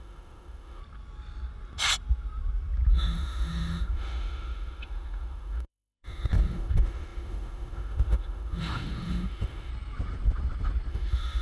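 Sea water sloshing and lapping around a camera at the surface, heard muffled through its waterproof housing as a low rumble with a few sharp knocks and splashes.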